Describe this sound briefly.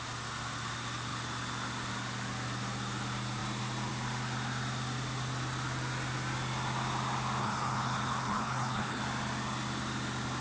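2000 Chevrolet Silverado's 4.8-litre V8 idling steadily through a muffler with its fiberglass packing removed.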